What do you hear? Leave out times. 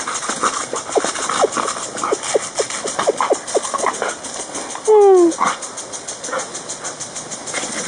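A dog snapping and biting at a garden sprinkler's water jet, making many short squeaky mouth sounds over the steady hiss of the spray.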